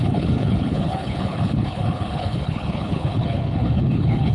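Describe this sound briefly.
Farm tractor's diesel engine running steadily under load as it drags a harrow through a flooded, muddy rice paddy.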